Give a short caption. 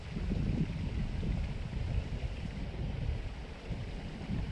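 Wind noise on the camera microphone: an uneven low rumble that swells and fades, over a steady faint outdoor hiss.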